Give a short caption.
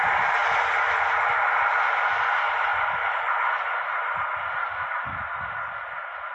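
Freight train hauled by a Bombardier Traxx F140 DC electric locomotive.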